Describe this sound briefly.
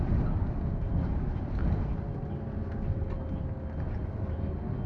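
San Francisco Muni city bus running.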